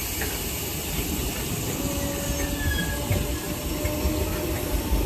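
Merseyrail 'PEP'-type third-rail electric multiple unit pulling away from the platform: a low rumble of wheels on track, with a faint steady motor whine setting in about halfway through.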